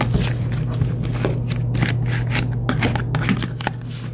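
A spoon stirring spiralized vegetables and ranch dressing in a bowl: irregular scraping clicks against the bowl and soft wet rustles, over a steady low hum.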